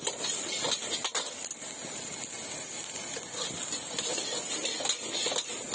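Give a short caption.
Busy street-side din: engines running, with frequent sharp knocks and clatter at an uneven pace.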